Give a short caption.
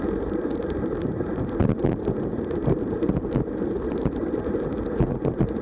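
Steady wind rush on the microphone of a camera travelling with a road bike at about 45 km/h, together with road noise and scattered small clicks and knocks.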